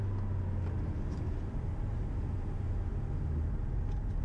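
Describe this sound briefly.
Porsche 718 Cayman's engine heard from inside the cabin under way.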